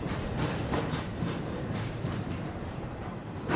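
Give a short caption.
Freight train of intermodal well cars rolling past at trackside.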